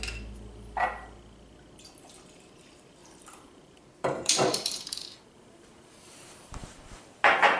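Drink being poured from a bottle into a crystal glass, with glass clinking: one clink about a second in, then two short bursts of pouring and glass handling, about four seconds in and near the end.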